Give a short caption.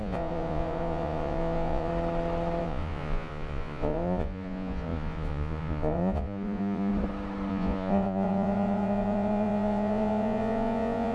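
Toyota GT86's 2.0-litre flat-four engine heard from inside the cabin, worked hard around the track.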